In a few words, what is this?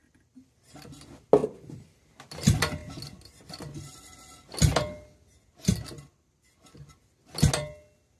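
engine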